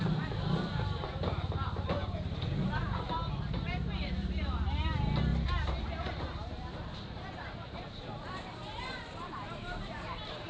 Walk through the market, Traffic sound, Selling voice
Changhua County, Yuanlin City, 民生路83巷6弄11號, 25 January, 08:48